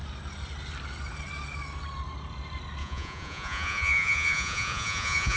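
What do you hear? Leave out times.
ECX Barrage Gen 2 RC crawler's electric motor and geartrain whining as it crawls through a shallow creek toward the listener.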